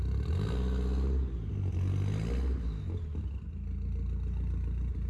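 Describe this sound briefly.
Mk1 Audi TT's turbocharged 1.8-litre four-cylinder running and being revved.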